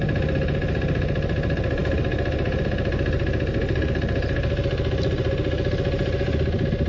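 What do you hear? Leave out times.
Motorcycle engine running at low speed close to the microphone.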